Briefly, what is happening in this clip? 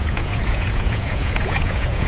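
Shimano SLX baitcasting reel being cranked to retrieve a pencil lure, with many small irregular clicks over a low rumble of wind on the microphone.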